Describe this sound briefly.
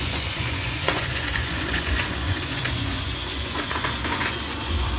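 Vintage Lego 12V trains and the Lego monorail running on the layout: a steady hiss of motors and wheels with scattered clicks.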